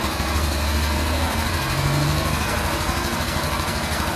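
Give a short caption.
Diesel tanker truck engines running with a steady low rumble.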